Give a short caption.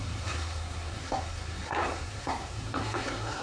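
Wooden spatula stirring a thick mashed-potato and paneer stuffing in a nonstick kadai: irregular scrapes and knocks against the pan, over a low steady hum.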